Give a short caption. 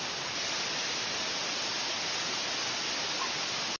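Waterfall.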